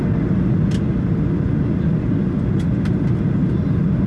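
Steady low rumble inside the cabin of a Boeing 737-800 in descent: its CFM56-7B turbofan engines and the airflow over the fuselage, heard from a window seat over the wing, with a couple of faint ticks.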